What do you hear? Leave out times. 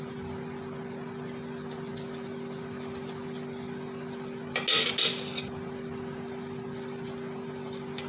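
Small clicks and taps of hands shaping oiled dough over a metal pan.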